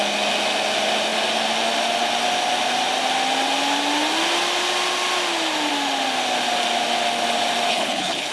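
Bauer portable bandsaw's brushed electric motor, running with no blade fitted, on an aftermarket variable speed controller. Its whine rises in pitch as the speed is turned up to a peak about halfway through, then falls again as it is turned down, winding down near the end. The controller works.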